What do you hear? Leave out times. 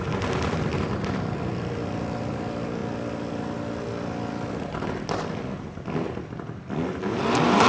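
Mitsubishi Lancer Evolution rally car's turbocharged four-cylinder engine revving hard through the gears, rising and falling in pitch.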